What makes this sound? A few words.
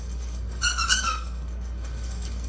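puppy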